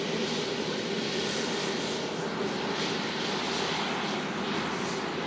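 Boeing 747-8i's four GEnx turbofan jet engines running steadily as the airliner rolls on the ground, a constant jet rush with a low steady hum.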